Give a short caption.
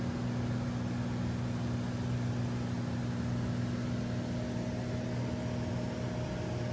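Cessna 182A Skylane's six-cylinder Continental O-470 engine and propeller running steadily with an even, low drone.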